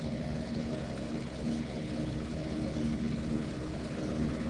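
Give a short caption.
Engine of a team-drawn corn chopper (forage harvester) running steadily as it cuts standing corn and blows the chopped corn into the wagon behind.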